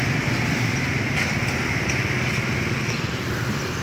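Rebel 125 cc twin-cylinder motorcycle engine idling steadily.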